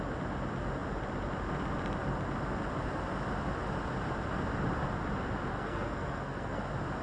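Volvo FH articulated lorry driving at a steady pace: a constant low engine drone under steady tyre and road noise on the wet road, with no distinct events.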